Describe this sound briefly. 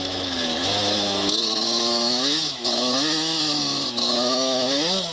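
Freshly rebuilt Kawasaki KX125 two-stroke single-cylinder dirt bike engine under way, revving up and dropping back over and over.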